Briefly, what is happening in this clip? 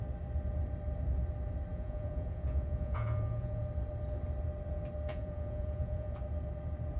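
Cab noise of a shunting locomotive running along the track: a steady low rumble with a constant whine over it, and a few sharp clicks and knocks.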